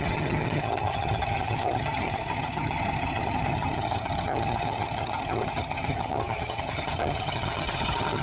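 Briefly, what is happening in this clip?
Paramotor's two-stroke engine running at low throttle with a steady buzz, its tone shifting a couple of times.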